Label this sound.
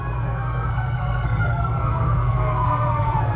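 siren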